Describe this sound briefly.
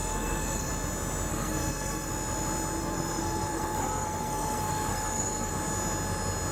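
Dump truck's hydraulic lift pump running under load as it raises the bed.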